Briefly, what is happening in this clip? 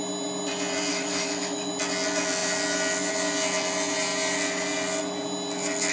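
Wood lathe running with a steady motor hum while a hand-held turning tool cuts a wooden pen blank on a mandrel, giving an on-and-off scraping as shavings fly off.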